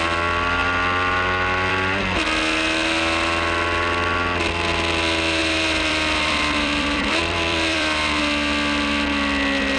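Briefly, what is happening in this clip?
Kawasaki Ninja 400 parallel-twin engine running hard on track, its pitch climbing and easing through corners.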